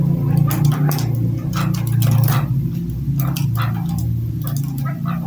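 Caged chukar partridges giving quick, short clipped call notes, irregular and several a second, over a steady low hum.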